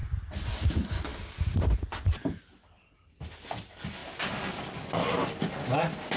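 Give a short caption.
Cardboard statue box being handled and opened: scrapes, rustles and sharp knocks of card, with low talk in the background.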